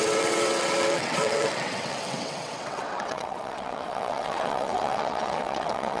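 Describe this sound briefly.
Live-steam miniature Pacific steam locomotive running close by, a loud steady rush of steam and running gear.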